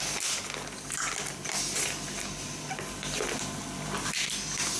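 Irregular crinkling and clicking of a small candy wrapper being picked and peeled open by hand to get at a Hi-Chew chewy sweet.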